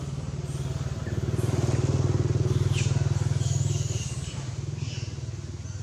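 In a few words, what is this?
engine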